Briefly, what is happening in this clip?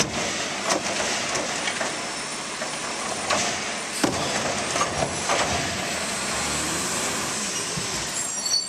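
Automizer automated side-loader garbage truck at work: its engine runs and revs while the hydraulic arm lifts, empties and sets down wheeled trash carts. Repeated bangs and clunks of the carts run through the engine noise.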